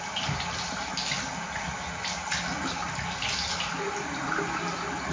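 Bathroom sink tap running steadily, water splashing over a shaving brush as it is rinsed of soap.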